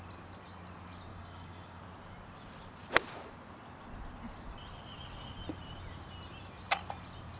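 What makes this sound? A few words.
golf club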